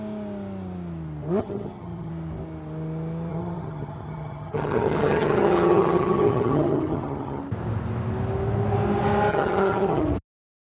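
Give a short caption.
Porsche 911 GT3 (992) four-litre naturally aspirated flat-six engine revving hard through the gears on track. The pitch climbs and falls away sharply several times.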